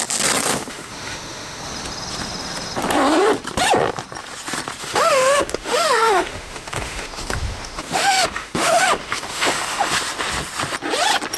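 Zippers on the Camvil Crab Tent's window panels being pulled open in several short runs. Each pull is a rasp that rises and falls in pitch, with a pause of a second or two between pulls.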